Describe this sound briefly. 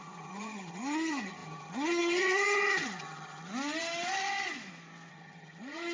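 Small nitro engine of a radio-controlled car, idling with a steady buzz and blipped again and again. Its pitch sweeps up and falls back in many short revs, with a couple of brief lulls.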